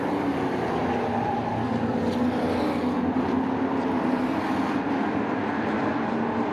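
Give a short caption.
A pack of sport-class race trucks running laps together, with several engines at once whose pitch rises and falls as they go around.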